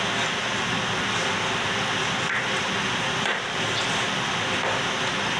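Food sizzling steadily in a frying pan, with a few sharp clicks of a utensil against the pan, the loudest two about two and a half and three and a half seconds in.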